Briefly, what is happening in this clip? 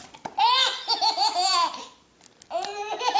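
A baby laughing hard: high-pitched belly laughs in about six bouts with short breaths between them.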